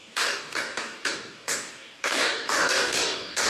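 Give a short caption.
Rhythmic hand clapping by a few people, mixed with pats of hands on thighs, played as short rhythm patterns with brief pauses between them.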